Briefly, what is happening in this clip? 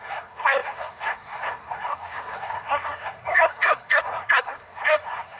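A pack of hunting dogs on a wild boar hunt barking and yelping in rapid, overlapping calls, several dogs at once and without letting up.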